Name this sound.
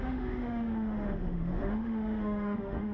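race car engine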